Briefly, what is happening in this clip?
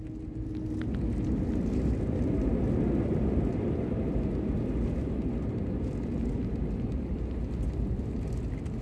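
Jet airliner slowing on the runway just after touchdown, heard from a cabin window seat over the wing: a steady rushing roar of the engines, most likely in reverse thrust, and of the rollout.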